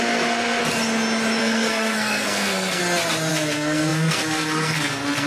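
Breville Icon centrifugal juicer running. Its motor hum drops in pitch about two seconds in, as produce is pushed down the chute and ground, with a dense crunching crackle through the second half.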